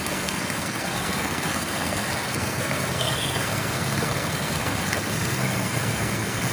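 Floodwater flowing across a paved street: a steady rushing, with a faint low engine hum underneath.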